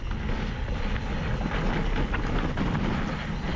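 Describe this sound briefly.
Wind rushing over an action camera's microphone as a mountain bike rides fast over rough, rocky singletrack, with a run of knocks and rattles from the bike and tyres on the stones.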